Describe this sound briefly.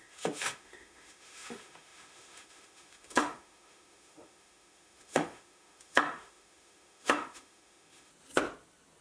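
A chef's knife chopping vegetables on a wooden cutting board.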